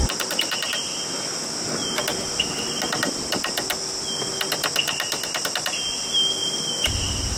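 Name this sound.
hammer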